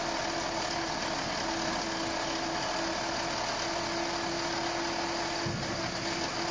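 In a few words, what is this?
truck engine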